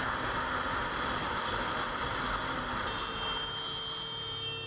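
Steady rush of wind and engine noise from a moving motorcycle, picked up by its mounted camera. About three seconds in, a horn sounds and is held steadily for a couple of seconds before cutting off.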